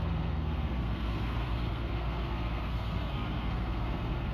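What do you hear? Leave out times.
Car driving, heard from inside the cabin: steady engine and road noise.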